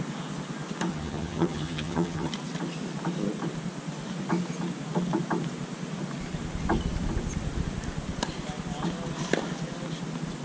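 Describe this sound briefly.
Outdoor ambience with a steady low hum and scattered faint clicks and taps.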